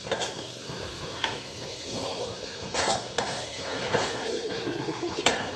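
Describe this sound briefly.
Spiced potato pieces being stir-fried in a small steel kadai: a steady sizzle of frying in oil.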